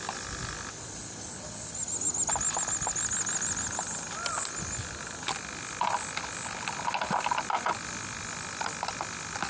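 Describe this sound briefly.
Evening wildlife chorus.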